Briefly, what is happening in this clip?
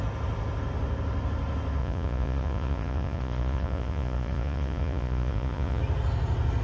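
Semi-truck diesel engine and road noise heard from inside the cab while driving, a steady low drone.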